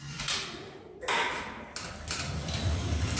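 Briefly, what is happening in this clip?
Power wheelchair's electric drive humming low in short runs, broken by several sharp knocks and clunks of doors, among them a sliding lift door.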